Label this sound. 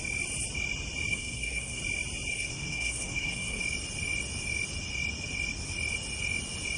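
cricket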